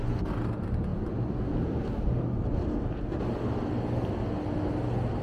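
Steady low background rumble with a faint hum, the ambient noise of an indoor shopping centre.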